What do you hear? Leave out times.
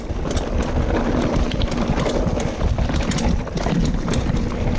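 Mountain bike descending a rough, rocky trail, heard through a handlebar-mounted camera: a constant rumble of the tyres with rapid rattling and knocking of the bike over rocks and roots, and wind rushing on the microphone.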